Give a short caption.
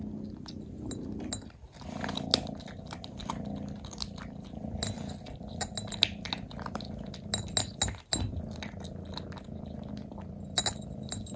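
Kittens eating from bowls: a run of quick, irregular wet chewing and smacking clicks.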